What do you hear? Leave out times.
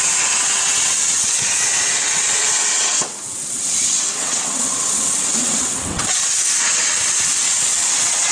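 CNC plasma cutter's torch cutting steel plate, a loud steady hiss of the arc and cutting air.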